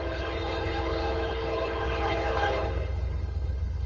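Horn of an approaching CSX GE ES44AH freight locomotive sounding a long multi-note chord that cuts off about three seconds in, then starts again near the end. A steady low rumble runs underneath.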